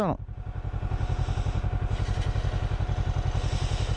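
Motorcycle engine idling, an even, steady low pulse that grows a little louder about a second in.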